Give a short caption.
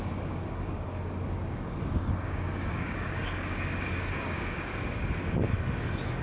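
Steady low engine drone from a large diesel-powered ship moving through the harbour, with a constant low hum over a wash of wind and water noise.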